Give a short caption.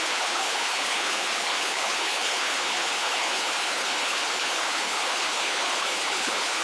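Shallow rocky stream rushing and splashing over boulders.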